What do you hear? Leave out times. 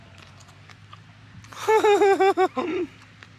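Laughter.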